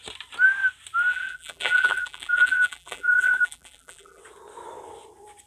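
Five short whistled notes at nearly one pitch, each about a third of a second long and evenly spaced. Light clicks of a deck of cards being handled come in between the notes.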